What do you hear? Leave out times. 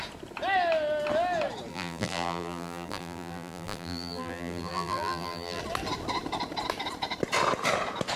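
Beaters calling out in short, repeated cries while driving pheasants out of cover.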